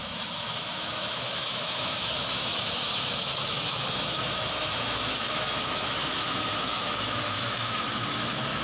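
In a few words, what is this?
truck engine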